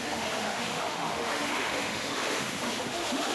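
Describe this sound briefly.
Lazy river water trickling and splashing.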